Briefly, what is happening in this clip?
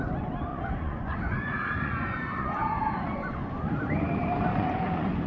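Rocky Mountain Construction roller coaster train running along its track with a steady rumble.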